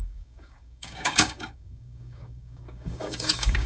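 Clicks and clatter of craft supplies being handled and put away, with a sharp knock about one and a half seconds in, then a longer rustle and low thump near the end.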